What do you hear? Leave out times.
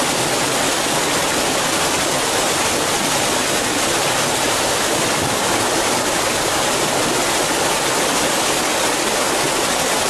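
A small waterfall pouring over a rock ledge into a pool: a steady, even rush of falling water.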